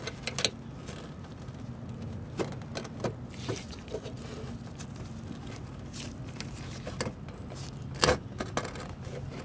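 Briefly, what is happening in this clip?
Gloved hands handling parts in a car's engine bay behind the headlight: scattered rustles and sharp clicks and knocks.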